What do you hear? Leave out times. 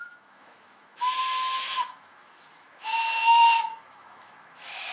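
Four short, breathy whistle notes blown one after another on the separate pipes of a homemade wooden train whistle made from a scrap 2x4, each pipe voiced by a sanded dowel plug. Each note is lower than the one before, and the last is quieter. The pipes are being tested one by one, and each gives a clear note, showing its plug is set right.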